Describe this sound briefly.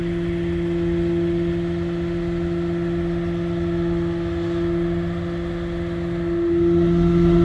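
A work truck's engine running at idle.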